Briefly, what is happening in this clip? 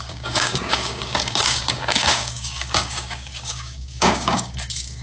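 Stiff plastic lure packaging crackling and crinkling as it is opened and handled, with light metallic clinks from the treble hooks of a Yo-Zuri Hydro Magnum lure as it is pulled free.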